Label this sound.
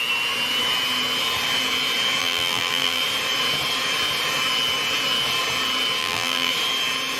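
hand mixer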